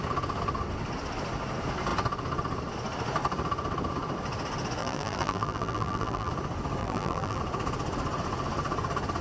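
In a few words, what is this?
go-kart engine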